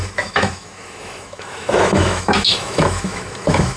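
Wooden rolling pin rolling bhatura dough on a granite slab: a few irregular light knocks and short rolling scrapes.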